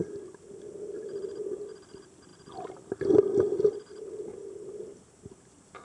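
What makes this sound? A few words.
scuba bubbles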